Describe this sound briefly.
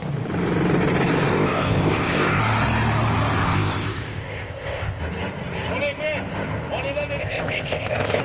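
Big-rig diesel semi-truck engines revving hard, the engine note climbing and dropping repeatedly.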